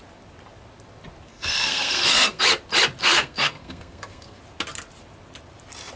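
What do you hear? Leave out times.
Cordless drill driving a screw into a wooden window sill.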